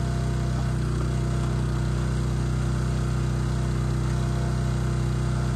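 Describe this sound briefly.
Wolfe Ridge four-way log splitter's small engine running steadily, driving its hydraulic pump.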